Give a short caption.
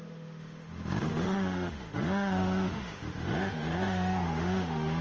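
Snowmobile engine running.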